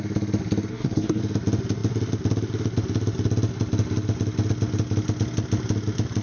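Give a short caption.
Honda CRF50 pit bike with a BBR 106cc big-bore single-cylinder four-stroke engine, breathing through a BBR D-Section exhaust with its quiet core insert removed. It idles steadily.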